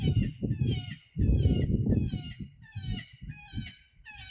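High, plaintive animal cries repeating about twice a second, each a short falling wail, of the kind of prey-distress sound played to lure coyotes in. Wind buffets the microphone throughout, heaviest about one and a half seconds in.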